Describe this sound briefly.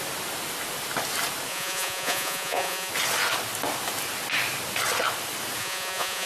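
A hand mixing fish paste with tapioca flour in a plastic bowl: soft, faint squishes and scattered light taps.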